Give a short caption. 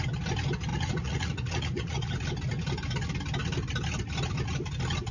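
Lifted 1971 Chevrolet K5 Blazer driving, its engine running steadily under a constant bed of driving noise.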